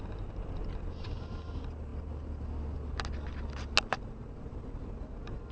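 A car driving on a wet city road, heard from inside the cabin: steady engine and tyre rumble, with a few sharp knocks or clicks about three to four seconds in.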